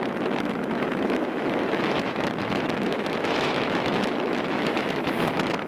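Strong wind blowing across the microphone: a loud, steady rush with no let-up.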